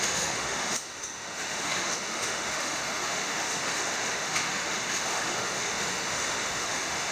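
Steady rush of running water in an underground cave stream, with a brief drop in level about half a second in and a few faint clicks.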